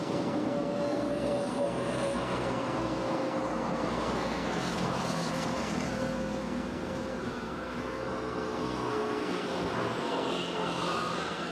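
Cordless electric hair clipper buzzing steadily as it shaves a man's head close to a clip-on mic, its hum sagging slightly in pitch under the load of the hair.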